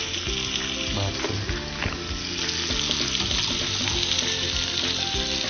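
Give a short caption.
Beef steak frying in butter in a nonstick pan, with a steady sizzle and spatter.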